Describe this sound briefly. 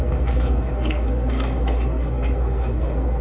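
Close-up mouth sounds of a person biting and chewing a slice of pizza: irregular small clicks and smacks scattered throughout, over a steady low hum.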